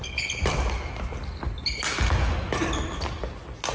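Badminton rally in a gym: a few sharp racket hits on the shuttlecock about a second apart, with the thud of players' feet and brief squeaks of shoes on the wooden court floor.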